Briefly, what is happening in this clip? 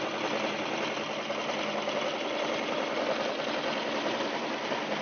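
Dürkopp Adler 204-370 heavy-duty triple-feed sewing machine stitching thick lifting-sling webbing, running steadily at speed.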